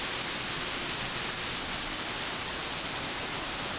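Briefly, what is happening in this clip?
Steady rushing noise spread evenly from low to high pitch, with no distinct events.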